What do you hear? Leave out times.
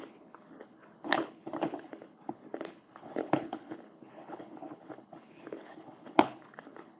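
A person biting and chewing slate pencils: a string of dry, sharp crunches at irregular intervals.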